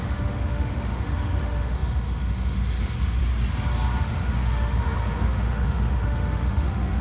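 Freight train cars rolling past: a steady low rumble of wheels on rail, with faint steady ringing tones above it.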